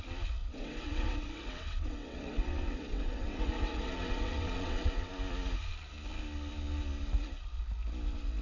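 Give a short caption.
Dirt bike engine running under load on a rough climb, its note rising and falling with the throttle and breaking off briefly several times as the rider shifts or rolls off. A heavy wind rumble on the microphone runs underneath.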